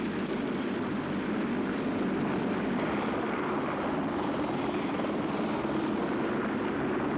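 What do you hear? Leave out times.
Kamov Ka-26 helicopter flying low overhead.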